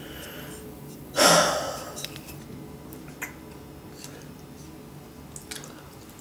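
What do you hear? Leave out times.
A man breathing heavily.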